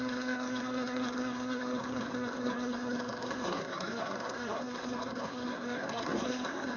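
Tuttio Soleil01 electric dirt bike's motor whining steadily at full throttle, held at its roughly 14–15 mph limit in its lowest mode. The pitch dips briefly a little over halfway and wavers again near the end as the controller governs the speed back and forth.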